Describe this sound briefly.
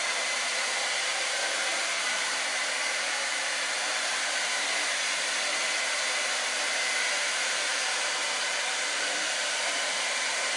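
Hair dryer running steadily: a constant rush of blown air with a faint steady whine.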